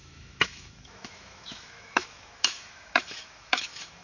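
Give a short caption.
Hand tools striking packed earth and bamboo stakes.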